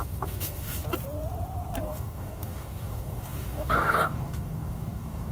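Hens clucking softly: a quick run of short low clucks at the start, a single rising-and-falling note around one and a half seconds in, and a louder, longer call about three and a half seconds in.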